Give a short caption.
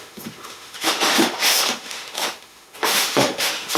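Cardboard gift box being handled and opened by hand.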